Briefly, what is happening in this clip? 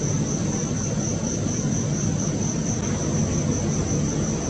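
A steady low drone with a continuous high-pitched, fast-pulsing trill above it.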